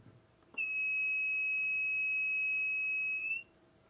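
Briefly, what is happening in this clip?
Inductive short-circuit locator beeping with a high tone as its probe is swept along a circuit-board trace.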